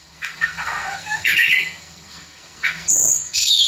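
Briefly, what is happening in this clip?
Oriental magpie-robin singing loudly.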